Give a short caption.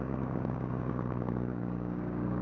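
BMW R 1200 R's boxer twin engine under way, rising in pitch several times as it is opened up and falling back as the throttle closes or it shifts gear.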